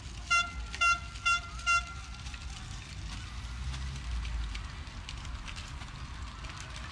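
A high-pitched horn toots four short times in quick succession, about half a second in, over steady street background noise.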